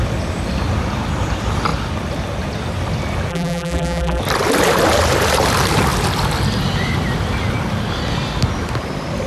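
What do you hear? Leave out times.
A dog swimming in a river: faint water sounds over a steady low outdoor background.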